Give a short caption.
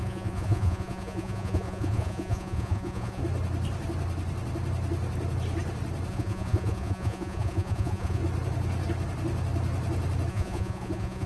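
Kenmore 80 Series top-load washing machine in its final spin: the motor and spinning tub give a steady low hum that holds an even level throughout.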